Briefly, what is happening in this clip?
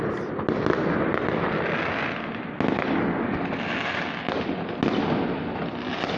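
Aerial fireworks bursting in a dense, continuous barrage of overlapping bangs and crackling, with no pause.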